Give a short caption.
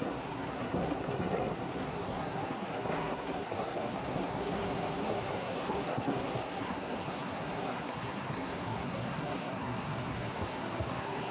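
Truckee River in flood: fast, brown, swollen water rushing and churning through standing waves, a steady loud rush with no break.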